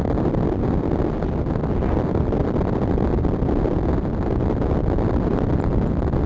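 Wind buffeting a moving camera's microphone at cycling speed: a loud, steady rush, heaviest in the low end.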